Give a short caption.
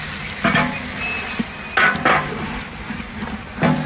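Chicken masala sizzling in a large metal pot over a wood fire while a wooden spatula stirs it, scraping and knocking against the pot many times.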